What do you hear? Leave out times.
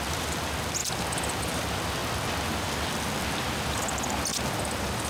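Steady hiss of rain falling on wet pavement.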